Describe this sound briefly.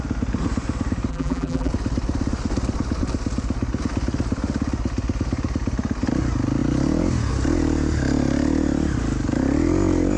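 Dirt bike engine running hard on a trail ride, its pitch climbing and dropping over and over as the throttle is opened and closed.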